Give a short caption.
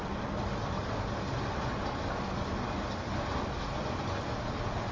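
Heavy rain pouring down steadily onto a paved road, parked cars and a lawn, an even, unbroken hiss.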